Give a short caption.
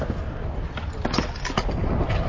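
Stunt scooter wheels rolling over skatepark concrete, a steady low rumble.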